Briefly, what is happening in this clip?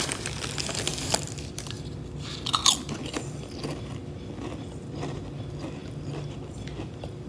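Spicy Lay's potato chips being bitten and chewed.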